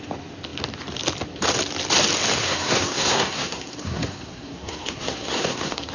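Thin plastic packaging bag crinkling and rustling as a piece of baby clothing is handled and pulled out of it, a few light crackles at first, then a loud dense rustle for about two seconds.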